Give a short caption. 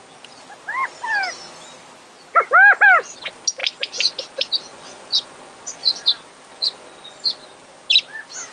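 California quail calling: short, arched call notes in quick clusters.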